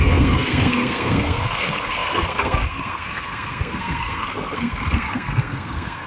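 Mahindra tractor's diesel engine running under load while its front loader scoops a bucket of sand and lifts it.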